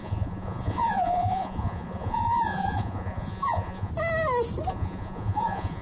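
Dachshund whining: five short, high-pitched whines about a second apart, most sliding down in pitch.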